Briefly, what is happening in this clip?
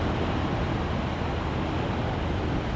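Motorcycle engine running at road speed under a steady rush of wind on the camera's microphone.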